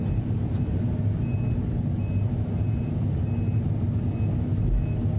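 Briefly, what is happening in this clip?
Hydraulic excavator's diesel engine running steadily under load as the boom and bucket are worked, heard from the cab.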